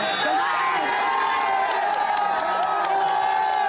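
Crowd of football spectators cheering and shouting in long, held calls as a free kick is struck toward goal.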